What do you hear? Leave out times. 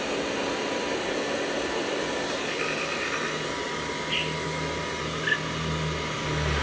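A steady mechanical whir with a thin whine runs throughout.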